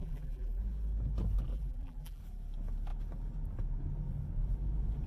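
Steady low rumble of a car heard from inside its cabin, with a few faint clicks and taps.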